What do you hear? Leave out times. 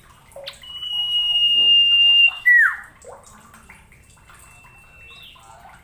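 Common iora (sirtu) singing.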